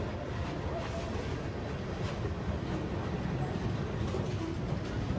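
Freight cars (tank cars and covered hoppers) of a passing general merchandise train rolling by on the track: a steady loud rumble, with the wheels clicking over rail joints.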